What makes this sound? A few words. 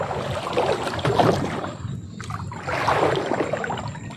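boat paddling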